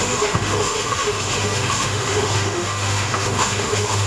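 Semolina frothing and sizzling in hot ghee in a non-stick pan, stirred with a silicone spatula: a steady, soft bubbling sizzle. The froth and the ghee starting to separate are the sign that the semolina is almost fully roasted.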